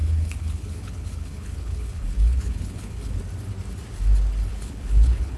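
Low rumble of wind buffeting the microphone, surging louder three times, with faint clicks and scrapes as a charred bamboo tube of cooked rice is worked open by hand.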